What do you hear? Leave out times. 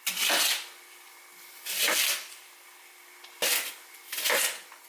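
Chef's knife cutting a red onion on a wooden cutting board.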